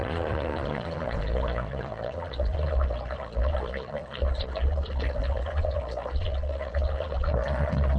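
Pond water pouring steadily, with small splashes from koi crowding at the surface.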